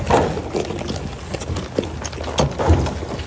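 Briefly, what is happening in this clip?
Pygmy goat kids eating from plastic feed troughs: irregular clicks, knocks and crunching as many muzzles work through the feed and bump the troughs.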